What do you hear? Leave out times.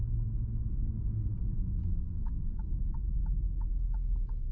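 2022 Alfa Romeo Giulia Veloce's 2.0 turbocharged four-cylinder engine heard from inside the cabin, pulling through town with repeated rises in revs over a steady low rumble of road noise.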